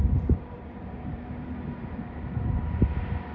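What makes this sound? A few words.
machinery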